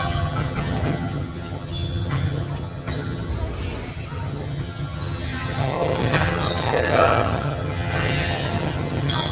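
Basketball game sounds in a large, echoing gym: a basketball bouncing on the hardwood floor among shouting voices of players and spectators.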